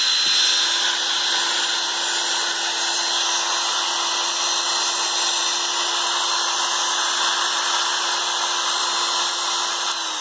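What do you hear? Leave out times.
380-watt electric die grinder switched on, its motor quickly spinning up to a steady whine.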